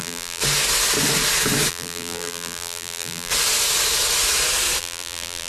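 Pork neck searing in hot sunflower oil in a Dutch oven: a steady sizzle that eases off a little about five seconds in.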